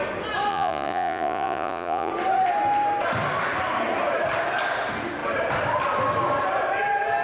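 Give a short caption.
Live game sound of indoor basketball: the ball bouncing on the hardwood court again and again, with players' and spectators' voices ringing in the gym.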